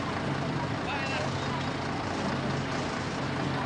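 Steady drone of a motor vehicle engine in street noise, with faint voices.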